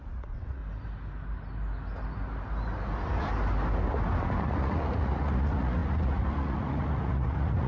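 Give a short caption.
Road traffic outside: a vehicle passing by.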